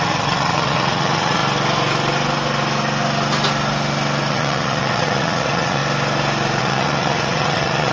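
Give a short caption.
Riding lawn mower's small engine running steadily at a constant speed.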